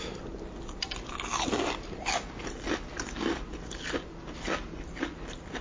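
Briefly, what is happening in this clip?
Close-miked biting and chewing of a crispy deep-fried shrimp donut.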